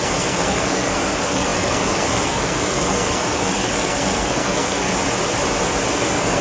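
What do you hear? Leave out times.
Ōko Falls, a tall waterfall, pouring down a rock face into its plunge pool: an even, unbroken rush of falling water.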